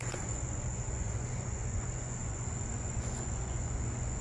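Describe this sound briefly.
Insects trilling in a steady, high, continuous tone over a low steady hum.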